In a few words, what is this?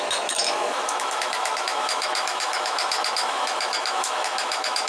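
hammer on anvil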